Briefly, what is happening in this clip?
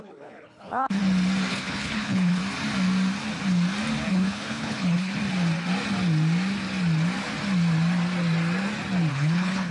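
Nissan Patrol 4x4's engine revving hard under load.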